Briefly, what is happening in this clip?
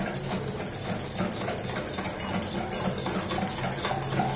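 Wire whisk stirring orange juice and powdered sugar in a glass bowl: rapid, light clicking of the wires against the glass as the sugar is mixed in to dissolve.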